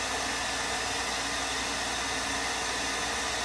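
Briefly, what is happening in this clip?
Handheld hot-air dryer blowing steadily as it dries wet paint on wooden craft cutouts.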